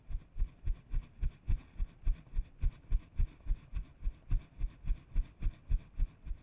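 Icelandic horse tölting on a sandy dirt trail: an even run of low hoofbeat thumps, about three and a half a second, heard through a chest-mounted camera. The rhythm is the smooth, even four-beat tölt gait.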